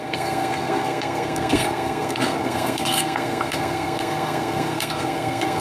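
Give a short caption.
A wooden spoon scraping thick, sticky pudding out of a metal pot into a disposable aluminium foil tray: scattered light scrapes and clicks.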